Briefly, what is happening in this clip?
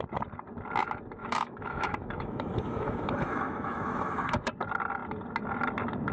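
Bicycle ride heard from a camera mounted on the bike: a steady rumble of tyres on the road and air over the microphone.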